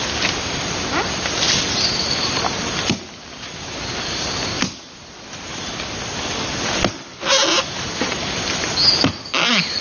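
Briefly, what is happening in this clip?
A long-handled steel blade chopping into a rotting palm trunk.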